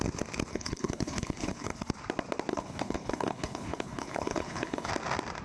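A rapid volley of aerial firework shells fired from mortar tubes at close range: many sharp booms in quick succession, several a second. Near the end a dense crackling builds.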